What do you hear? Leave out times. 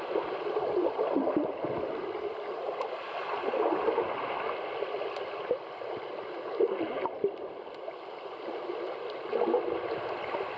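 Shallow sea water heard through a submerged camera.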